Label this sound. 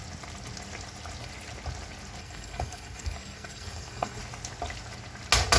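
cooking pan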